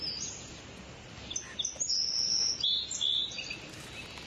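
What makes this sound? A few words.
bird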